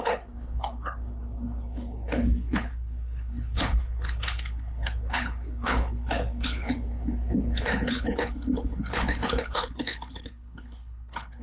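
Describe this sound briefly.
Two metal spatulas chopping and scraping freezing whipped cream on the chilled steel plate of a rolled ice cream machine.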